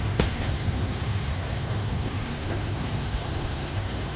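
Hot oil sizzling steadily in a frying pan, with two light utensil clicks about half a second apart at the start.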